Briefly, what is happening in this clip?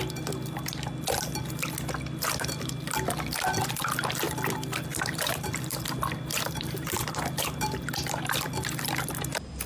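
Hands working slime in three clips. First a clear slime squeezed in a bowl gives quick, sharp clicking pops. After a cut, a yellow foam-bead slime (floam) gives a steady crunchy crackle as it is stretched.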